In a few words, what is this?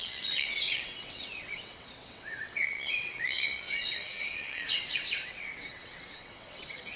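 songbird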